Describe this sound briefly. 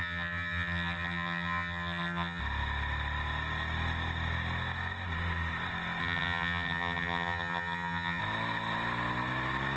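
KTM Super Duke V-twin racing engine under hard throttle.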